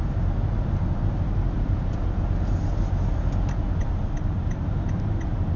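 Steady road and engine rumble heard inside the cabin of a moving car, with a few faint ticks around the middle.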